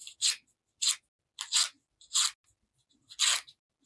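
Paper flower petals being curled with a scissor blade: a series of short, dry papery scrapes, about six in four seconds, with pauses between strokes.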